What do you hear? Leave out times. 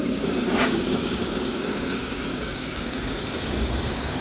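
Gas welding torch (chalumeau) flame hissing steadily as it heats metal to red for welding with a filler rod.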